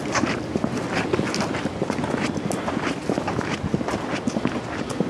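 Footsteps of a few people walking together along a forest trail: a quick, irregular run of steps.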